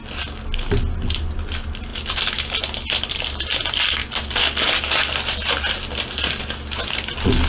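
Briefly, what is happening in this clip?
Foil wrapper of a trading card pack crinkling and tearing as it is opened by hand, with irregular crackles throughout and a few soft knocks.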